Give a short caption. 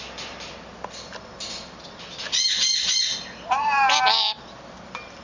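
Duyvenbode's lories chattering: soft scattered calls.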